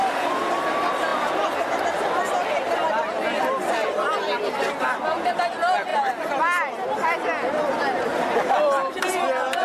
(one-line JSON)
{"title": "Av Rio Branco, Rio de Janeiro - RJ, República Federativa do Brasil - Protest on Rio Branco avenue in Rio de Janeiro", "date": "2013-06-17 18:20:00", "description": "More than 100,000 people protest at Rio Branco Avenue in Rio de Janeiro.\nThousands Gather for Protests in Brazil’s Largest Cities\nProtesters showed up by the thousands in Brazil’s largest cities on Monday night in a remarkable display of strength for an agitation that had begun with small protests against bus-fare increases, then evolved into a broader movement by groups and individuals irate over a range of issues including the country’s high cost of living and lavish new stadium projects.\nThe growing protests rank among the largest and most resonant since the nation’s military dictatorship ended in 1985, with demonstrators numbering into the tens of thousands gathered here in São Paulo, Brazil’s largest city, and other large protests unfolding in cities like Rio de Janeiro, Salvador, Curitiba, Belém and Brasília, the capital, where marchers made their way to the roof of Congress.", "latitude": "-22.91", "longitude": "-43.18", "altitude": "38", "timezone": "America/Sao_Paulo"}